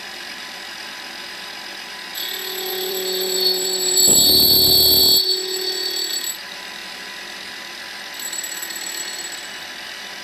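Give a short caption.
Small milling machine running steadily.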